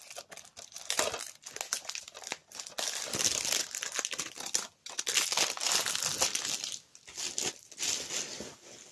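Plastic packaging crinkling and rustling in irregular bouts while a DVD is handled and unwrapped, busiest through the middle.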